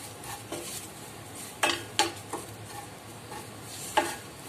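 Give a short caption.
Stirring greens and spices in a non-stick pot with a wooden spatula: irregular knocks and scrapes against the pot over a low sizzle of frying.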